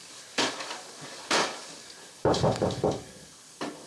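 Sharp knocking: two single knocks about a second apart, then a quick run of several heavier knocks, and one more near the end.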